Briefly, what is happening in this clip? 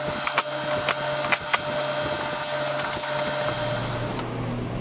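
Wooden end-grain cutting-board blocks clacking and knocking together as they are slid and rearranged by hand.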